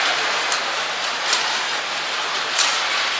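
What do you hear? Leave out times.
A badminton rally.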